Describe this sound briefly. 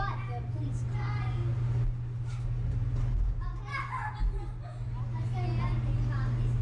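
Children's voices and shouts in a busy play area, heard from inside a plastic play tube, over a steady low hum.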